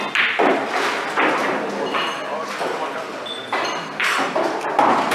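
A pool shot: sharp clicks of the cue tip striking the cue ball and of billiard balls colliding, then a dull thud about four and a half seconds in, over the background talk of a busy pool hall.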